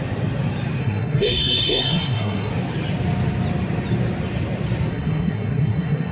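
A vehicle horn honks once, about one and a half seconds in, for under a second, over a steady low background hum.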